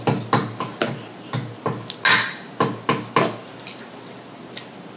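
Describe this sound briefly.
Irregular light clicks and taps of a plastic spoon knocking and scraping in a plastic bowl, with a few louder knocks among many small ones.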